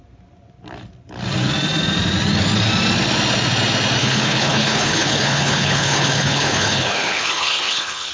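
Electric drill with a Forstner bit boring a shallow countersink into solid wood. The motor starts about one and a half seconds in and runs steadily with a whine that rises briefly as it comes up to speed. It stops about seven seconds in and winds down with a falling whine.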